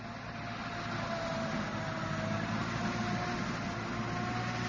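Lockheed Martin JLTV prototype military truck driving over a dirt course: steady engine and drivetrain noise with a thin whine that wavers slightly in pitch, growing a little louder over the first second.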